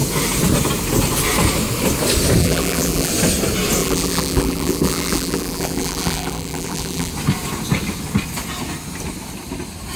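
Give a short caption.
Steam locomotive 'Freshwater', a small LB&SCR Terrier tank engine, running light past the platform with steam hissing and irregular knocks and clicks from its running gear.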